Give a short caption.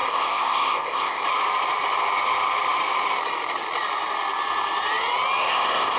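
ZD Racing Pirates 2 RC truck's brushless electric motor whining as it drives, the pitch gliding up and down with the throttle over a steady rushing noise.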